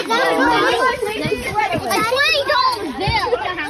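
Excited chatter and laughter from a group of children and adults, many voices overlapping, some high-pitched.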